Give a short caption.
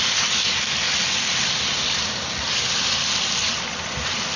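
Cut beef sizzling as it fries in spice paste in a nonstick wok: a steady frying hiss, with light scrapes of a silicone spatula stirring it.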